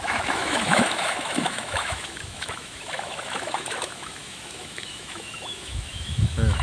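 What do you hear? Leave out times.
Pond water sloshing and splashing in uneven patches as a gill net is lifted up out of the water.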